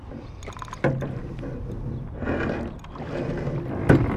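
Water splashing as a big channel catfish thrashes in a landing net beside the boat, with a few sharp knocks, the loudest about a second in and near the end.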